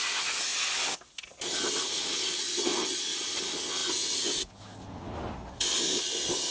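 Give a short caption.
Undercoating spray gun hissing as it sprays rust-proofing oil, in four long bursts with brief pauses where the trigger is let go.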